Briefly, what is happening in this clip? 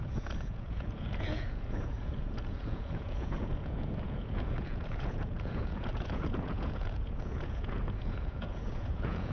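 Wind rushing over a GoPro action camera's microphone during a mountain-bike ride, a loud, steady rumble with scattered crackles from the bike and rough ground.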